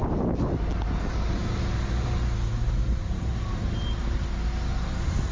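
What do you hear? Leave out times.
4x4 off-road vehicle driving slowly over a rough dirt track: steady low engine rumble with rough tyre and road noise.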